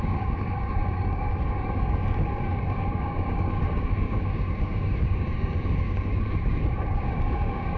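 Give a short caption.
Steady wind rush over an action camera's microphone on a bicycle descending a mountain road at about 50–60 km/h, with a faint steady hum under it.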